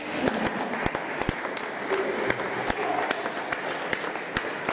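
A small group of people clapping their hands, the claps coming irregularly over a dense haze of sound.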